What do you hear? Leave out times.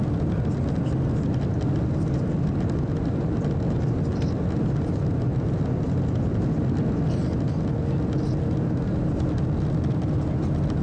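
Steady, deep rumble inside the cabin of a JR L0 series maglev train running levitated at about 500 km/h through a tunnel, with a faint steady hum over it.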